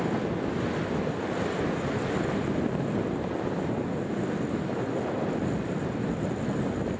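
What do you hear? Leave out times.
Ploeger MKC-4TR tracked spinach harvester running as it mows through the field, a steady machine drone with wind buffeting the microphone. A faint high steady tone runs under it.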